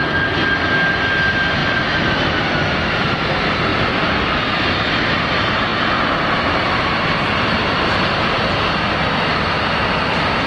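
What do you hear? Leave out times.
Boeing 767-300 jet engines during the landing rollout.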